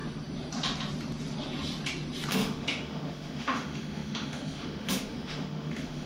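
Soft, irregular strokes of a marker pen scratching on paper as a picture is coloured in, over a faint steady hum.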